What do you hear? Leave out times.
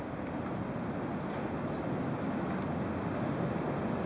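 Rushing whitewater of the Imja Khola river in the gorge below the bridge, a steady noise that grows gradually louder.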